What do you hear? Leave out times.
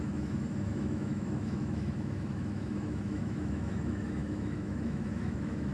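Steady mechanical drone of bowling-alley machinery behind the pins, a constant low hum with no pin crashes or knocks.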